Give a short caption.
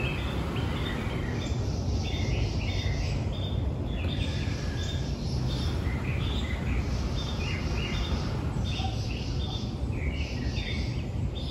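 Songbirds chirping in short repeated calls over a steady low outdoor background.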